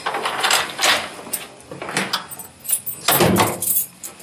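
Keys jangling and clicking in a front door's rim deadbolt as the door is unlocked, a run of separate sharp clicks and knocks, with the loudest knock from the door itself about three seconds in.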